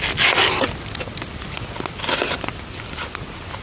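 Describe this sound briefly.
Wood campfire crackling, with scattered sharp pops at irregular intervals.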